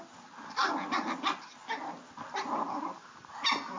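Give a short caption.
A small puppy's play growls and yaps in short, irregular bursts as she attacks a rubber chew toy, with a few sharp knocks mixed in.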